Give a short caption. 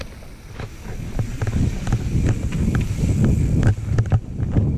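Santa Cruz Nomad mountain bike riding down rough, rocky singletrack: tyres crunching over dirt and stones.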